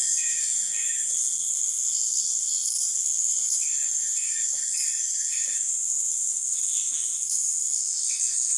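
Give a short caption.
Forest ambience.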